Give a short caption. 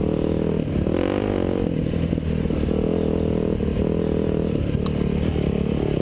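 Husqvarna TE511 dirt bike's single-cylinder four-stroke engine running hard on a trail, heard from the rider's helmet.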